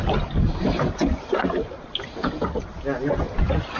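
Wind and choppy sea water around a small boat at sea: an uneven rush with irregular gusts and slaps.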